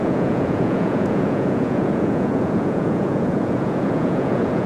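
Steady roar of ocean surf breaking on a rocky shore, an even rushing noise with no let-up.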